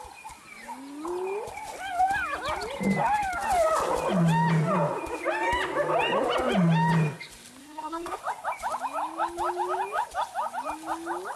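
Spotted hyenas calling around a kill: rising whoops and high, bending yelps, with deep growls in the middle; from about eight seconds in, a fast run of chattering giggles, several a second, goes on over further rising whoops.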